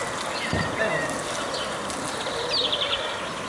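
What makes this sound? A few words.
chicken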